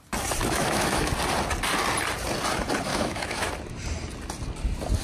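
Loose ice cubes clattering and crunching against each other and the plastic of a kiddie pool as a husky paws and steps through them: a dense run of small knocks that starts suddenly about half a second in.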